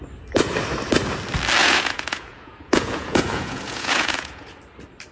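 Aerial fireworks bursting overhead: two pairs of sharp bangs, each followed by a couple of seconds of crackling.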